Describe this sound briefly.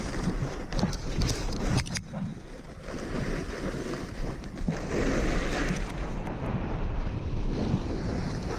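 Snowboard sliding and carving over hard, crusty snow, with wind rushing over the head-mounted GoPro's microphone.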